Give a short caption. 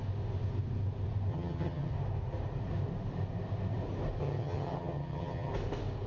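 A train running along the track at speed: a steady low rumble of wheels on rails, with a few faint clicks from the rail joints.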